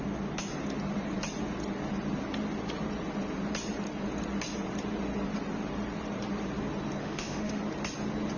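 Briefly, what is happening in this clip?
Click-type torque wrench tightening a diesel fuel injection pump's delivery valve bolts to 60 N·m: about six sharp single clicks at irregular intervals. Underneath, a loud steady machinery drone with a low hum.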